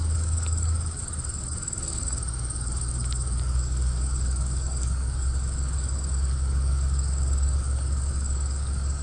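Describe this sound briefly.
Meadow insects, crickets and the like, chirring steadily in high, continuous trills, one of them pulsing rapidly.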